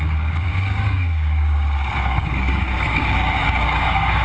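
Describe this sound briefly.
Sandrail's engine running as it drives. Its low note steps up and down several times as the throttle changes.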